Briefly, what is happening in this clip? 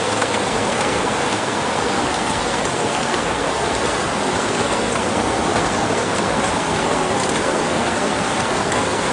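Steady rain falling, with occasional sharp drip ticks. Underneath is a low rumble that swells and fades, from freeway traffic.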